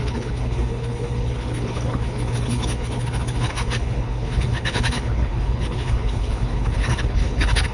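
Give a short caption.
Graphite pencil scratching across watercolor paper in short, irregular sketching strokes, over a steady low hum.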